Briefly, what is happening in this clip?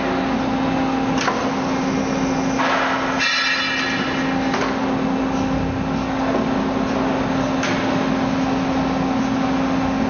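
Pines AD 35 CNC hydraulic tube bender running, its hydraulic power unit giving a steady hum while the machine cycles.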